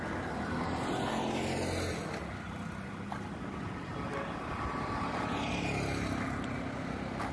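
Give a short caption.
Roadside street traffic: a steady hum of motor traffic.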